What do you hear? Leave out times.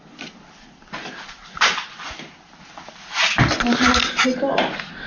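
Small crinkling clicks and scratches of a foil seal being picked and peeled off the mouth of a plastic engine-oil bottle, with the bottle being handled.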